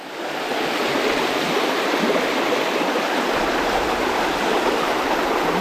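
A trout stream running steadily, a constant water noise that fades in after about half a second of silence.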